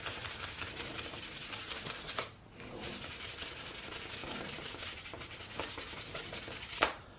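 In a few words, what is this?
sandpaper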